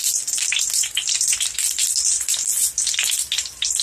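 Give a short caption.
Chicken legs frying in olive oil in metal sheet pans: a steady sizzle with dense crackling pops of hot oil. A few louder knocks come from tongs against the pans.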